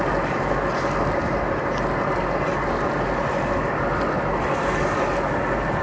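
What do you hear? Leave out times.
Boat motor running steadily, with wind on the phone microphone.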